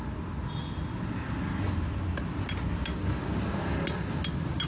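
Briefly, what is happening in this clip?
Irregular sharp metallic taps and knocks of a metal rod striking inside the steel slots of a stripped three-phase motor stator, coming in clusters, over a steady low background rumble.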